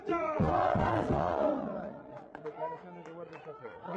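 Crowd shouting together, loud for about the first two seconds, then dying down to scattered voices.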